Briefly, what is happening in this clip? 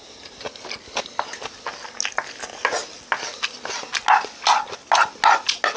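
Close-miked eating of vegetable bibimbap: a mouthful chewed with many sharp clicks, and a wooden spoon knocking and scraping rice from a wooden bowl.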